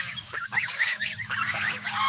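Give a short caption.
A flock of domestic geese honking noisily, many calling over one another.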